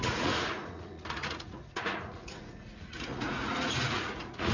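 Disposable aluminium drip tray crinkling as it is pushed into place in a gas barbecue, with metal knocks from the grill grates being lifted and set back down with tongs.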